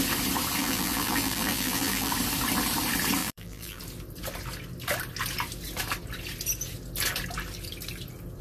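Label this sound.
water tap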